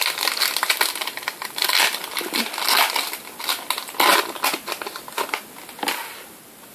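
Foil Match Attax trading-card packet being torn open and crinkled in the hands: a run of crackles with sharper snaps about one and a half, two and a half and four seconds in, dying away near the end.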